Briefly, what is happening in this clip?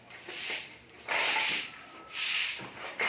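Copper winding wire being pulled, bent and stripped by hand out of a scrapped welding machine's transformer. It makes irregular scraping and rustling, with scattered sharp metallic clicks.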